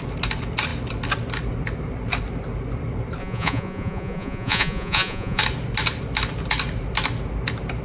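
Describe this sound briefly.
Irregular small clicks and clacks of plastic and metal parts as a battery-powered nail gun is handled and its mechanism poked at.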